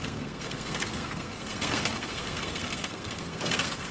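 Cabin noise inside a moving Volkswagen Voyage: a low engine hum under road and tyre noise, with louder swells of bumping from the potholed street about two seconds in and near the end. The engine is cold, which the driver says is why it keeps flooding.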